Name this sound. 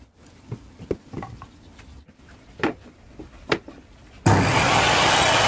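table saw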